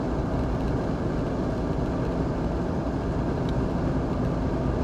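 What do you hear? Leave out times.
Car cruising at steady highway speed, heard from inside the cabin: an unbroken drone of engine, tyres and wind.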